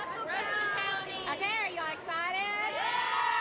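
A group of young girls shouting and cheering excitedly together, many high-pitched voices overlapping, rising and falling.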